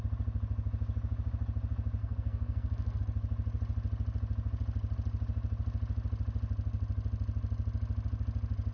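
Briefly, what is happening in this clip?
Farm motorbike engine idling steadily.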